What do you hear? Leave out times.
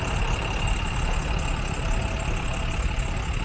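A 2005 International 4300 medium-duty truck's diesel engine idling steadily.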